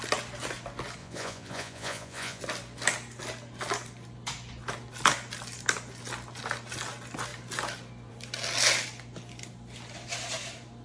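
Disposable black-pepper grinder twisted over salad bowls: a run of quick clicking crunches as the peppercorns are ground, stopping about seven and a half seconds in. A single sharp knock comes near the end, over a steady low hum.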